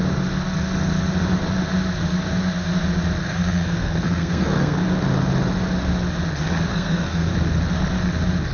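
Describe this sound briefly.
LaTrax Alias quadcopter's motors and propellers buzzing steadily, heard from a camera strapped to the airframe.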